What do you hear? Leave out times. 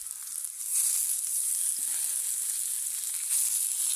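Oil sizzling in a skillet over a wood fire as vegetable pieces and sausage slices fry.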